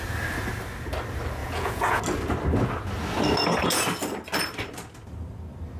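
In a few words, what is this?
furniture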